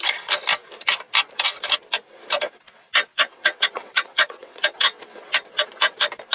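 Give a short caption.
Plastic and metal makeup palettes and compacts clicking and tapping against clear acrylic organizers as they are set in place: a quick, uneven run of sharp clicks with a few short pauses.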